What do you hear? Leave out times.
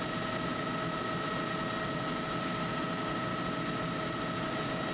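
Helicopter engine and rotor noise heard from inside the cabin.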